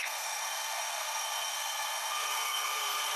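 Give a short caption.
Laser engraving machine running with its fans: a steady mechanical hum with a low drone.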